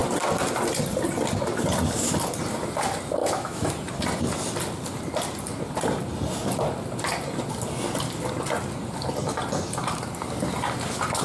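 American Bully dog chewing and smacking on a raw ground-beef meatball, with irregular wet clicks and light knocks throughout.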